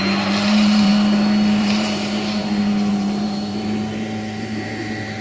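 Radio-controlled model seaplane's motor running at high throttle during take-off from the water, its pitch rising slightly about half a second in, then slowly fading as the plane climbs away.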